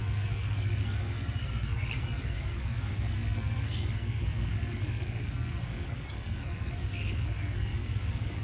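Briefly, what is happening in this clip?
A steady low hum fills the background.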